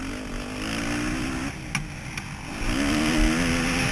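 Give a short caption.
Motocross bike engine heard from on board, its pitch rising and falling as the throttle opens and closes around the track, over a steady wash of wind and running noise.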